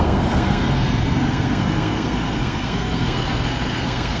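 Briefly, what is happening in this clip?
A vehicle engine running with a steady low drone.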